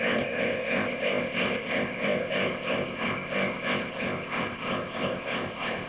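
O-gauge model double-stack container train rolling along its track, a steady rumble of many metal wheels on rail that pulses about twice a second.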